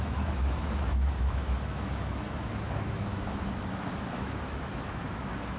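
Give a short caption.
City street noise of passing traffic.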